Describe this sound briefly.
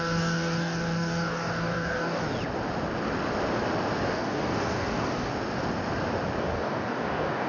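Bixler 2 RC plane's electric motor and propeller running with a steady hum, heard from a camera on the airframe.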